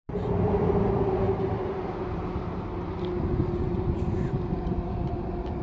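A short stretch of dead silence, then a steady engine-like hum over a low rumble, with one held tone that sags slightly in pitch.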